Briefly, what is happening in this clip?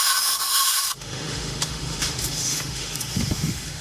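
Manual chain hoist being hauled by its hand chain: steel chain rattling and scraping through the block, with ratchet clicking, as it lifts a borehole's pipe string and submersible pump.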